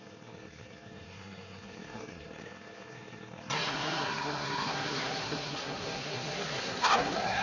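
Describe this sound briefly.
Cub-type bush planes' piston engines running and changing power during landing and taxi runs, in several short clips with abrupt cuts between them.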